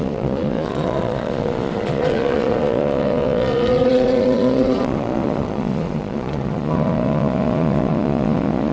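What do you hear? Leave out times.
Subaru BRZ's flat-four engine, breathing through a catless exhaust and aftermarket header, heard inside the cabin. It pulls hard at high revs.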